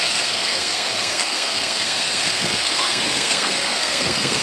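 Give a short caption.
Small waves breaking and washing up on a sandy shore, a steady rushing surf.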